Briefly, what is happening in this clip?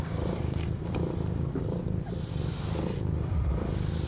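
Mother cat purring steadily during labour, just after delivering a kitten.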